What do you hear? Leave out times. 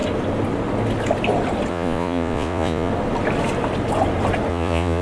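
Hands sloshing raw chicken pieces in a bucket of water to wash them, with repeated small splashes and drips. A steady hiss runs underneath.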